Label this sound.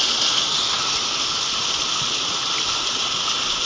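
stream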